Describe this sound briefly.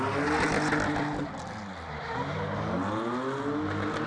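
Drift car engine revving up and down again and again as the car slides sideways, with tyres squealing on the tarmac.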